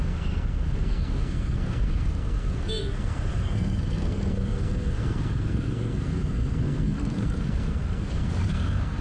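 Busy city street ambience: a steady low rumble of road traffic and vehicle engines, with a short sharp click about three seconds in.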